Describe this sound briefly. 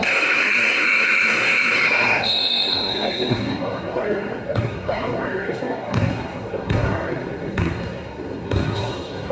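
A basketball bouncing on a gym's hardwood floor during play.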